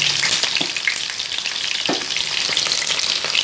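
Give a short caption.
Eggplant pieces shallow-frying in hot oil in a pan: a steady sizzle, with a wooden spatula stirring and turning them and a few sharp clicks.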